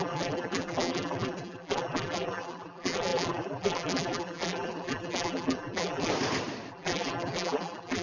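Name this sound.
fireworks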